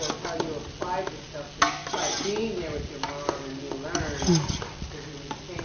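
Spoon stirring in a tall stainless steel pot of cooking food. It scrapes and clicks against the metal again and again over a faint sizzle from the pot.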